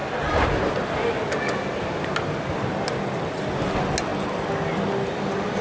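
Steady background din of a busy hall with a low hum, broken by a few sharp light clicks of kitchen utensils, a spoon on a metal pan among them.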